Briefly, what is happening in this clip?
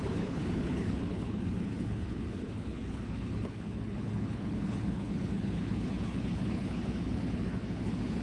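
Refuse collection truck's diesel engine running with its hydraulics switched on, a steady low hum.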